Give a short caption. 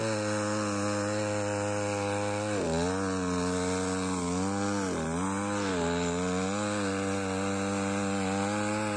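Gasoline chainsaw running at high revs while cutting into a log, its engine pitch sagging and recovering again and again as the chain bites into the wood.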